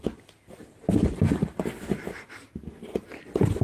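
A cardboard box knocked and scraped by a cat playing inside it, pawing through the handle hole at a foot: quick knocks bunched about half a second in and again near the end.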